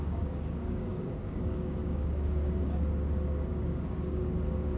West 45th Street, W 46th St, New York, NY, United States - The Hum, Max Neuhaus’ Times Square Sound Installation
Max Neuhaus’ Times Square sound installation.
Zoom h6
NYC, New York, USA, 28 August 2019